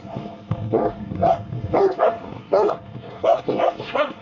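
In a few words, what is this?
dog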